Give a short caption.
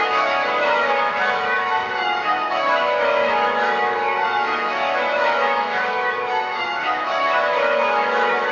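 Church tower bells change ringing: the bells strike one after another in rows that step down in pitch, repeating without a break.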